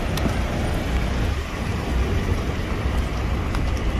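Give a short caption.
Roadside traffic noise: a steady rumble of cars on the street alongside.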